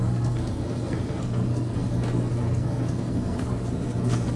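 Kitchen faucet running a thin stream of water into the sink: a steady rushing with a low hum under it and scattered small clicks.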